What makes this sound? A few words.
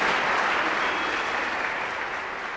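applause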